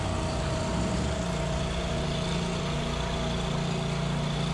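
Commercial stand-on lawn mower's engine running steadily, with a slight change in engine speed about one and a half seconds in.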